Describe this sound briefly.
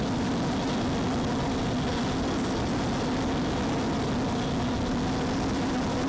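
Quadcopter's electric motors and propellers whining, picked up by the onboard camera with a loud rush of air.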